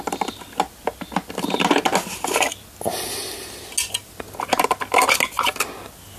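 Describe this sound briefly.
Plastic parts of a food chopper being handled: the clear bowl, lid and blade pulled off the motor base and set down, giving a run of sharp plastic clicks, knocks and rattles.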